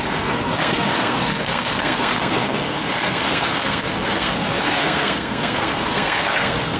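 Fabric rustling and soft bumps as a toddler clambers over couch cushions and throw pillows, with a louder scuffle about a second in and another near the end.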